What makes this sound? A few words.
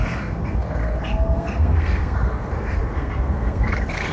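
crow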